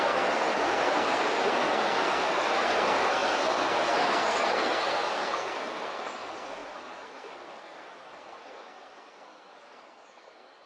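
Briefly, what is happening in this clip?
Fast river current rushing steadily around a wading angler, with faint high chirps now and then.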